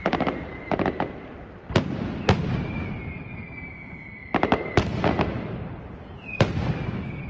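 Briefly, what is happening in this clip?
Aerial firework shells bursting.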